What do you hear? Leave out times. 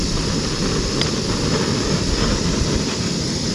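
MSR PocketRocket canister stove being lit with a lighter: a couple of sharp clicks.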